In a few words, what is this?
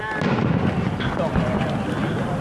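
fireworks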